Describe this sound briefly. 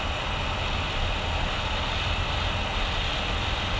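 2015 KTM 690 Enduro R's single-cylinder four-stroke engine running under way as the bike rides along, with wind rushing over the microphone.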